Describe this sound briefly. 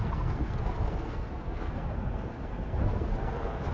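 Wind buffeting the microphone in a steady low rumble, over choppy seawater washing and splashing against shore rocks.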